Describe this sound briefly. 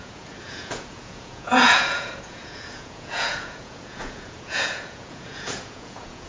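A woman's heavy breathing while doing dumbbell side plank rows: sharp, forceful exhales and quick breaths.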